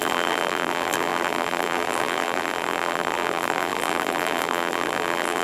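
A steady, even hiss of background noise with no rhythm or pitch, and a few faint ticks.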